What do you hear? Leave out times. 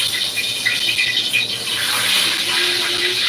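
Water running, starting suddenly and slowly fading.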